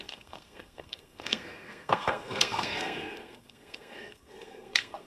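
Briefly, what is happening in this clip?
Handling noise from pressing a Tannus airless tire's retaining pins into a bicycle rim with a tool.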